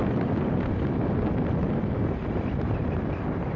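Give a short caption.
Wind buffeting the microphone of a moving motorbike: a steady, loud rush with the bike's running noise underneath.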